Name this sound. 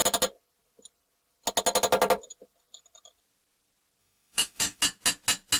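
metal housing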